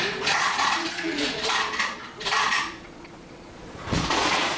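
Small hard pieces rattling and clinking in bursts of about a second, with a short lull before the last burst.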